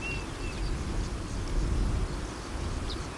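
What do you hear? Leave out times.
Birds calling.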